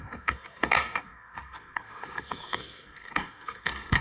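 Plastic DVD case being handled and snapped shut: scattered sharp clicks and taps, the loudest about a second in and another sharp one past the three-second mark.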